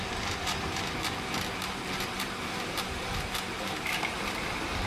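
Road bike spinning on a turbo trainer under steady pedalling: a continuous hum with a faint whine, and light clicks about twice a second.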